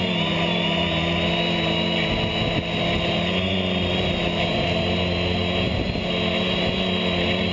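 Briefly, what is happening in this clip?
HobbyKing H550 hexacopter's electric motors and propellers whining, heard from a GoPro on its own frame. The hum wavers slightly in pitch as the motors speed up and slow down.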